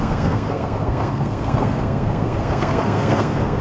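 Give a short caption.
Boat outboards droning steadily under the loud rush of broken water and spray, with wind buffeting the microphone.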